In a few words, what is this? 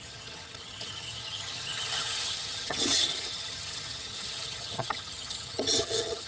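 ambient noise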